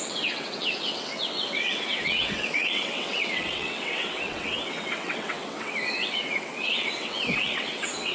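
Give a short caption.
Many small birds calling and twittering at once in a dense, continuous chatter over a steady outdoor hiss.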